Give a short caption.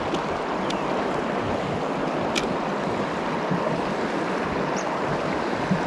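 Small stream rushing steadily over its bed.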